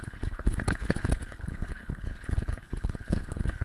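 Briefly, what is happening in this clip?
Mountain bike rolling over a loose gravel road: tyres crunching on stones and a constant rattling, jolting rumble carried up through the bike-mounted camera.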